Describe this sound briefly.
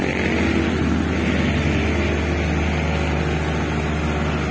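Heavy diesel engines of buses and a truck labouring up a steep grade as they pass, the sound changing abruptly between short clips. In one stretch the engine pitch climbs steadily as the vehicle pulls uphill.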